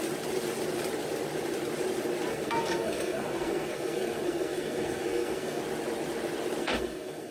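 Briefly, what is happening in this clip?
Steady low hum of kitchen cooking noise, with household objects being handled.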